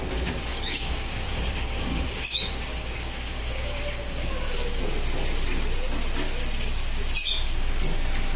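Thick blended tomato sauce pouring and dripping through a stainless steel mesh sieve into a hot pan, a steady hiss with three brief sharp clicks, the last near the end.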